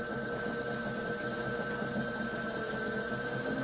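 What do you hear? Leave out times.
Electric pottery wheel spinning at speed: a faint, steady motor hum with a thin high whine.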